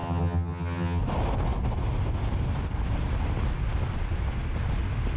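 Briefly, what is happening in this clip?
Steady road and wind noise from a moving car, with a heavy low rumble of wind buffeting the camera's microphone.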